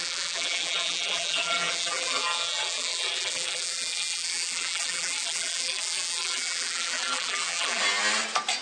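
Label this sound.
angle grinder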